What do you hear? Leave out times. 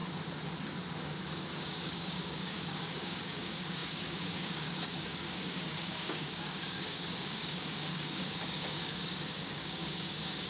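Steady hissing noise over a low hum.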